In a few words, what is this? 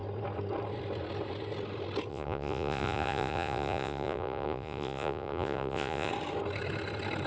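power tools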